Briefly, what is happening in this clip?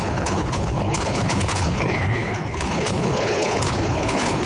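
Mascletà firecrackers (masclets) exploding in a dense, unbroken barrage, the bangs so close together that they run into one loud, continuous din.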